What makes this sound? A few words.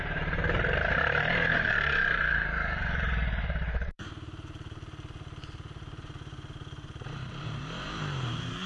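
motorcycle engine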